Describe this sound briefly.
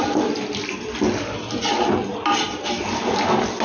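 A metal spoon stirring thick marinated chicken in a metal pot, with wet scraping and scattered clinks against the sides.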